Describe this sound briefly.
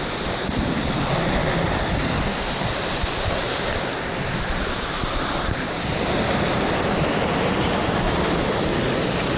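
Berry Creek Falls rushing close by.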